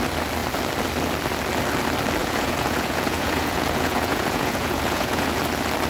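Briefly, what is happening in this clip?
Heavy rain falling steadily in a downpour, splashing on wet pavement and plantings and pattering on an umbrella overhead.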